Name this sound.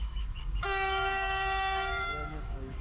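diesel locomotive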